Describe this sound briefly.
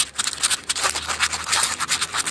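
Sandpaper rubbed by hand over the painted steel frame tube of a GY6 scooter in quick back-and-forth strokes, sanding off rust before touch-up paint.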